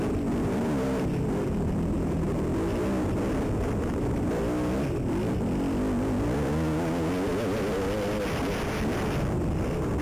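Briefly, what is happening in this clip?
Dirt bike engine running hard, its pitch rising and falling over and over as the throttle opens and closes, heard from a helmet-mounted camera over a constant rush of noise.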